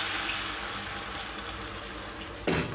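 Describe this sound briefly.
Chicken broth poured into a hot frying pan of fried onions, hissing loudly as it hits the pan and slowly fading to a quieter simmer.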